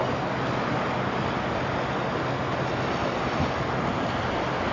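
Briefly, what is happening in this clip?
Steady wash of wind and water along the shore.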